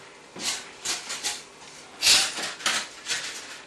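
Expanded polystyrene foam pieces being handled: a string of short rubbing and scraping sounds as the cut parts slide against each other, with one louder knock about two seconds in.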